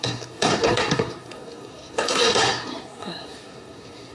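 Dishes clattering and clinking as they are handled: a ceramic plate knocking against a glass mixing bowl as it is set over the bowl to cover it, in three short bursts, the last with a brief ring.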